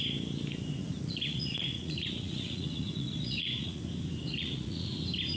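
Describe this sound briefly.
Outdoor riverbank ambience: a steady low rumble under the chirping of small birds.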